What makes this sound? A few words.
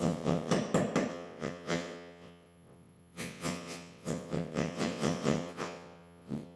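hammer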